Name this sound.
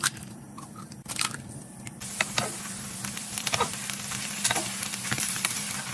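broom and dustpan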